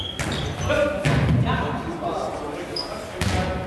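A Faustball being struck with the arm and bouncing on a sports hall floor during a rally: a few sharp thuds echoing in the hall, the loudest about a second in.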